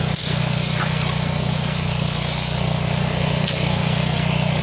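A small engine running steadily: a low, even drone that holds the same pitch throughout, with a couple of faint clicks in the first second.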